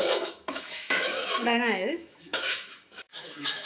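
A spoon scraping and clinking against an aluminium pan as powdered spice mix is stirred and scraped out, with repeated short strokes.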